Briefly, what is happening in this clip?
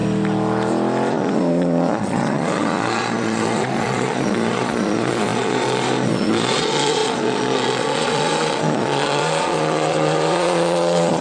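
A car doing a burnout: the engine is revved hard again and again, its pitch rising and falling, while the spinning tyres squeal thinly on the asphalt.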